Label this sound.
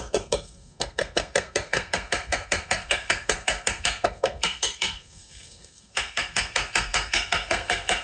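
spoon tapping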